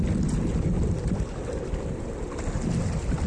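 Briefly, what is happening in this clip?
Small sea waves lapping and washing over a rocky shoreline, with wind rumbling on the microphone in uneven gusts.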